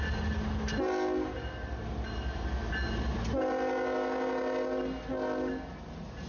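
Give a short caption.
Two light GE Evolution Series (Gevo) diesel locomotives pass close by, engines rumbling and wheels clicking over the rail joints. The lead unit's horn sounds for a grade crossing.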